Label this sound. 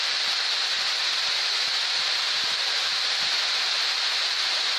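rain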